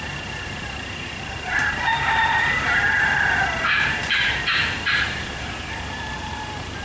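Rooster crowing: a drawn-out crow starting a couple of seconds in, then four short, sharp calls in quick succession.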